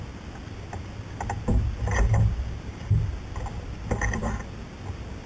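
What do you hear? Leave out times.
Fishing gear being handled aboard a plastic sit-on-top kayak.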